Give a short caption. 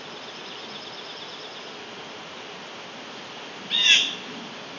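Outdoor birdsong ambience.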